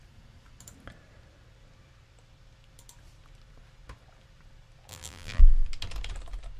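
Computer keyboard and mouse clicks: a few scattered taps, then a quick run of keystrokes. About five seconds in comes a dull low thud, whose deep rumble dies away over the next few seconds.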